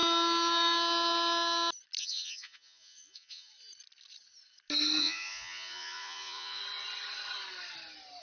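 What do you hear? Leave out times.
Guild rotary tool with a cutting bit running at high speed, cutting a square hole in an ABS plastic project box through a 3D-printed jig. It gives a steady whine whose pitch sinks slowly as it cuts, with a few short scraping knocks.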